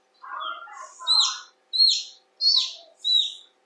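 Leghorn chick peeping loudly from its pipped egg while being helped out of the shell: about five shrill, downward-sliding peeps in a steady run, roughly one and a half a second, starting about a second in.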